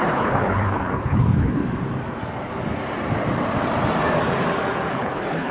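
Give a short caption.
Street traffic: cars passing one after another, each rising and fading.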